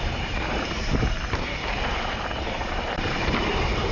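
Propain Tyee mountain bike rolling fast down a dry dirt trail: a steady rumble of tyres on dirt, with wind on the camera microphone and a couple of bumps just over a second in.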